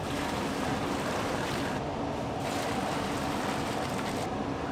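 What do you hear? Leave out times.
Water running and splashing steadily, with a few sharp clinks.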